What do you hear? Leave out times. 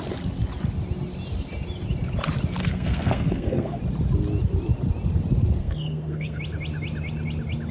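Open-air ambience on a fishing boat: a steady low hum under scattered clicks and rustles of rod and reel handling.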